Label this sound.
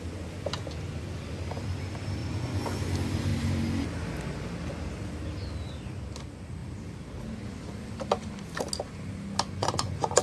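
drain valve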